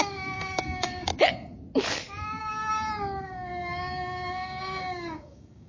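Cats yowling in a fight standoff: a long wavering yowl broken by a few sharp clicks, then a short hiss about one and a half seconds in, then a second long drawn-out yowl that dips in pitch as it ends, near five and a half seconds in.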